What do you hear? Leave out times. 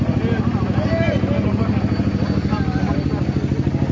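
A small engine idling steadily close by, with a fast, even pulsing, under the chatter of spectators' voices.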